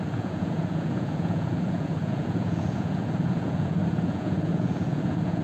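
A steady low mechanical hum with a faint hiss, even throughout with no distinct events.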